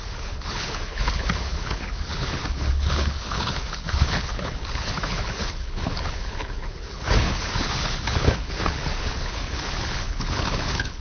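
Rustling and knocking of trash bags, cardboard and discarded items being handled in a dumpster, in many short irregular bursts, with wind rumbling on the microphone.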